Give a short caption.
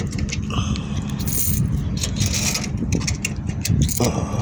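Handful of quarters jingling and clinking as coins are fed into a self-serve car wash's coin slot, a few sharp metallic clinks, over a steady low hum.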